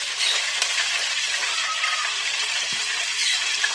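French fries frying in a small pot of hot oil, a steady sizzling hiss, with a few light clicks of metal utensils as the fries are scooped out with a skimmer.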